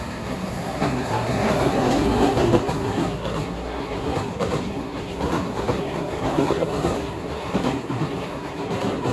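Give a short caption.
A container freight train hauled by an EF210 electric locomotive passing over a railway bridge, its wheels clattering steadily over the rail joints.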